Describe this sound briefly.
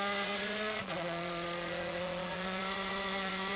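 Gen3 Spec Racer Ford's four-cylinder engine at full racing effort, heard from the cockpit.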